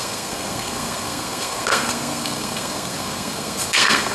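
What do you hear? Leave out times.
Coloured pencil scratching faintly on paper in quick back-and-forth strokes as a swatch is finished.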